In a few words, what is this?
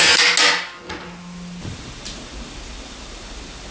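nail gun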